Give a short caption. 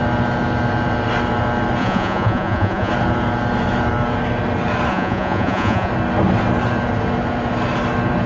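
Electric hair clippers buzzing steadily as they cut hair.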